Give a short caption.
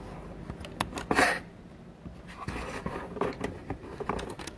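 Irregular light clicks and clinks of small metal parts: a bolt and spacer washers being handled and fitted by hand into a motorcycle steering damper mount.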